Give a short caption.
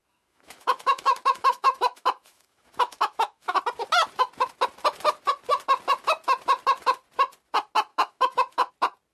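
Domestic chicken clucking.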